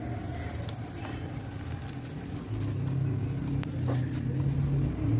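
A motor vehicle engine running with a low, steady hum that grows louder about two and a half seconds in. A single sharp click sounds near the middle.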